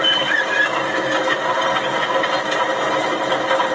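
Steady running noise of a ride on a miniature railway train, with a few short high squeals in the first second.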